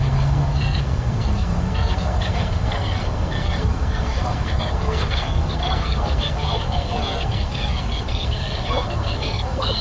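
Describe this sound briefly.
A dense chorus of many short bird calls, over a steady low rumble.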